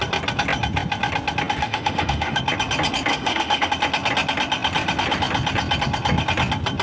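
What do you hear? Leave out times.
Hydraulic crawler excavator's diesel engine running steadily, with a rapid, even pulsing throughout.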